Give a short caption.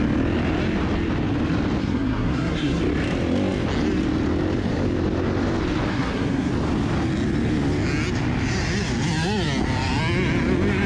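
Kawasaki motocross bike engine running hard around a dirt track, the revs rising and falling over and over as the throttle opens and closes.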